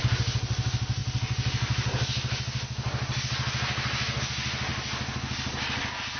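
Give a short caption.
AJS Cadwell 125's air-cooled single-cylinder four-stroke engine idling steadily, with a steady hiss over its even low beat.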